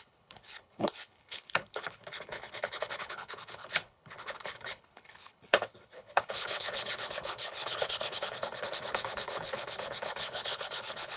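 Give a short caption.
Hand-sanding the edges of a black-painted wooden paddle with a sanding sponge, distressing the paint: quick back-and-forth rubbing strokes in long runs broken by short pauses.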